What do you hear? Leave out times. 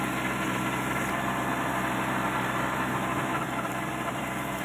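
Kubota 21 hp compact tractor's diesel engine running steadily under load, driving a rotavator through grass.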